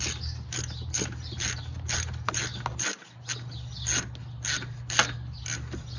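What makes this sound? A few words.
ratchet wrench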